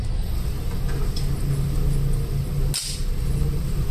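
Target carrier motor humming as it runs the paper target downrange, over the steady rumble of an indoor range, with one sharp click about three seconds in.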